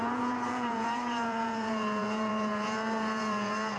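Snowmobile engine running at high, steady revs while the sled skims across open water; the pitch eases down slightly near the end.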